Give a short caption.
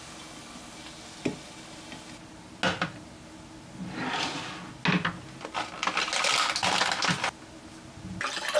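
Sharp clicks of dishes on a table.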